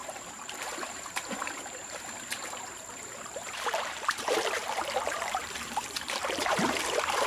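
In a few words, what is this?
stream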